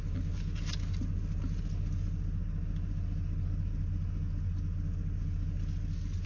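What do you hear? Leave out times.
An engine running steadily, giving a low, even hum, with a few faint ticks and rustles over it.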